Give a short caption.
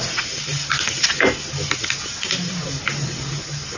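Fenugreek and turmeric frying in hot oil in a small iron pan.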